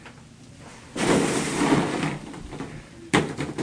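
Plastic play balls rustling and clattering against one another inside a plastic kiddie pool, in two bursts: one about a second in lasting about a second, and a sharper one near the end.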